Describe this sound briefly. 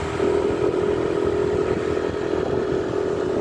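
Motorcycle engine pulling hard up a steep winding climb.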